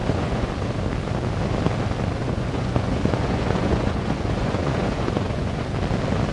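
Steady hiss and crackle of an old film soundtrack, with a low hum underneath.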